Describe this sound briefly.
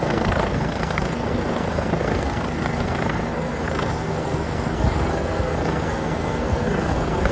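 Helicopter's turbine engine and main rotor running loud and steady as it descends slowly and sets down, with a continuous low rotor drone under broad engine and wash noise.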